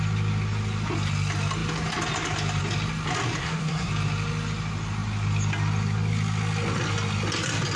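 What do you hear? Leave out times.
CAT tracked excavator's diesel engine running steadily as it digs and loads soil, with occasional short knocks and clatters from the bucket and falling earth.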